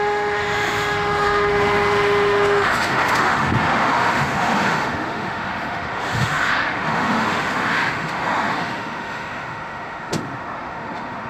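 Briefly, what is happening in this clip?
Powered barriers of a user-operated level crossing being raised by their drive mechanism.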